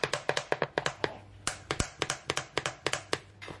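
A plastic curry powder shaker being shaken over a saucepan: a fast, uneven run of sharp clicks and taps, about six to eight a second, pausing briefly twice.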